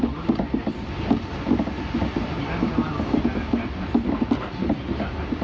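Kintetsu electric train running, heard from inside the passenger car: a steady rumble with scattered clicks of the wheels over the rail joints.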